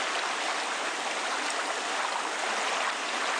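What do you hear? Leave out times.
Water lapping with rain falling: a steady splashing wash dotted with many small, irregular drips and splashes.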